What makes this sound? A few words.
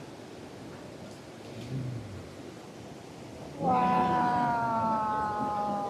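human voice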